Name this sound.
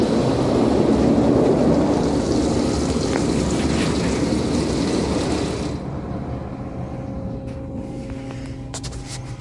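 car wash blower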